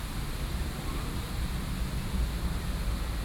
Sec., Dunhua S. Rd., Da’an Dist. - Outside shopping mall
Outside shopping mall, Taxi call area
Sony PCM D50+ Soundman OKM II